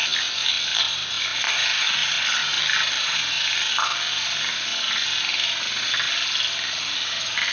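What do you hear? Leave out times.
Sliced red onions sizzling in hot oil in a wok: a loud, steady hiss that eases slowly, with a few light scrapes and taps of the spatula against the pan.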